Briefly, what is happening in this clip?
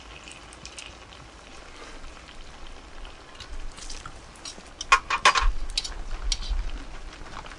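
Light crackling and sizzling from a Dutch oven of fish and tomatoes hanging over a wood fire.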